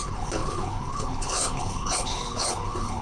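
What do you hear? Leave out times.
Large steel tailoring shears cutting through cotton-like blouse fabric on a table.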